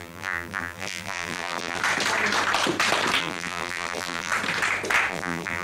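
Audience applauding. It starts with a few scattered claps, builds into steady applause after about a second and a half, and dies away near the end.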